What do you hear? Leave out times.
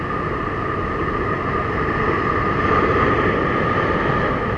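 Sea swell surging and washing against a rock ledge.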